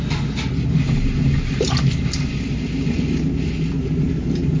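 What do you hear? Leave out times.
Wet clay squelching and swishing under the potter's hands on a spinning potter's wheel as the lump is opened into a pot, over the steady hum of the wheel, with scattered small wet ticks.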